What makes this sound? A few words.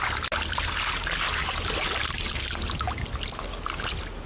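water splashing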